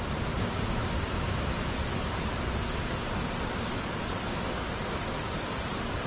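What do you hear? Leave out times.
Heavy rain pouring steadily, a constant even wash of noise.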